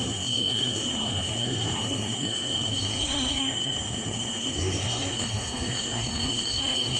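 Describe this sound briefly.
Steady insect chorus from the trackside forest: several insects each holding a continuous high tone, with a few brief chirps breaking in now and then over a faint low background rumble.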